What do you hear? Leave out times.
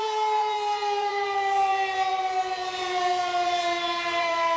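Federal Signal 2001-SRNB rotating electromechanical tornado siren sounding a steady single tone during a test.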